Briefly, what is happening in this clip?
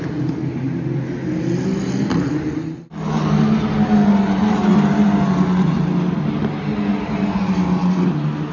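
Formula 4 race car engines on track, revving high and climbing in pitch through the gears again and again.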